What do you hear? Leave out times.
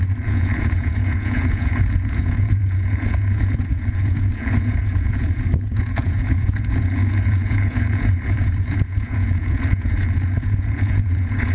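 Cyclocross bike riding a dirt singletrack, heard through a bike-mounted GoPro: a steady muffled rumble of tyre and frame vibration mixed with wind.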